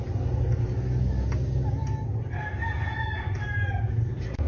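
A rooster crowing once, starting about two seconds in and lasting about two seconds, over a steady low hum. A couple of sharp clicks sound before and after the crow.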